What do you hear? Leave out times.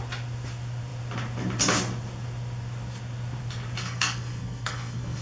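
Scattered light clicks and knocks from an acrylic panel being handled and fitted against a washout booth's sheet-metal frame.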